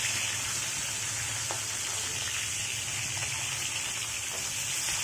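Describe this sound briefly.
Rohu fish heads frying in hot oil in a kadai.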